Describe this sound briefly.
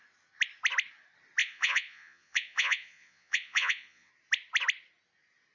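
Rain quail calling from a cage.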